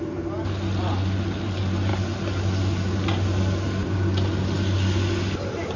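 Steady hum of a gas wok burner, with chopped goose pieces sizzling in oil in the wok from about half a second in.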